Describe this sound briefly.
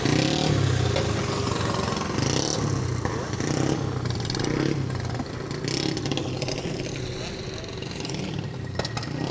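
Pack of racing karts' small engines running at low pace speed on a dirt oval before a restart. The sound swells and fades as the karts pass.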